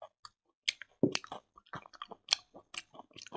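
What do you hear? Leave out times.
Close-miked chewing of pork and rice: wet mouth clicks and smacks, scattered and irregular.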